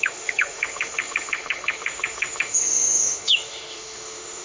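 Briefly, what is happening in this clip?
Small birds chirping and singing, with quick trills of repeated notes and short falling calls, over a steady high-pitched drone.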